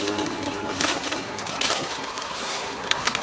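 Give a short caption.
Riding noise from a bicycle in city traffic: steady wind and road noise on the camera, broken by frequent crackling rattles. Cars run alongside.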